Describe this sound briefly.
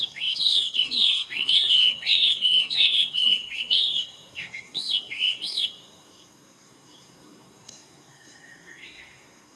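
Birds calling: three runs of rapid, sharp, falling whistled chirps over a steady high-pitched insect drone.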